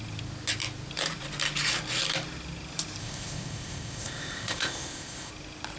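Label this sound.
metal dies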